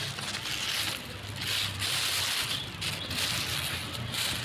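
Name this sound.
plastic bag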